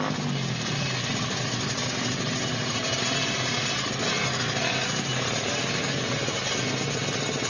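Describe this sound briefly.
Motorcycle engines idling steadily amid crowd chatter.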